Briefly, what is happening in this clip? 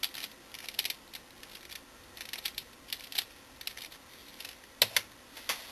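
Square-1 puzzle being turned quickly by hand.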